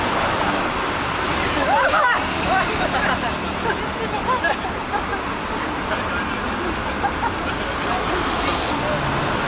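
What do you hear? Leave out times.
Busy outdoor street ambience.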